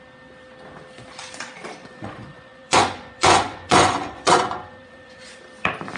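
Hammer blows on a VW Super Beetle's freshly tack-welded steel inner wheel-well panel, bashing it into place: four sharp strikes about half a second apart, then a lighter knock near the end.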